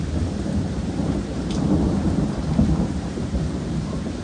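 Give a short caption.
Continuous rolling thunder over steady rain falling on trees, the rumble swelling and fading several times.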